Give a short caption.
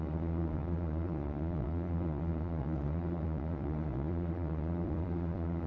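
Steady cabin noise of a Boeing 737 in flight, heard from a window seat beside the engine: an even drone of engine and rushing air, heaviest in the low range.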